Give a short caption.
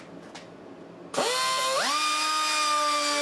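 High-speed die grinder spinning a saw drill bit.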